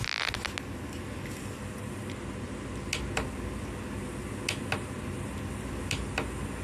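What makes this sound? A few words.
aroma diffuser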